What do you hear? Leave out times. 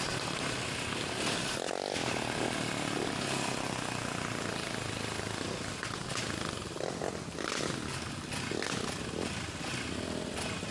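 Yamaha Raptor 700R's single-cylinder engine running on a rough dirt trail. For the first two thirds it sits fairly low under wind noise, with scattered sharp knocks and clatter.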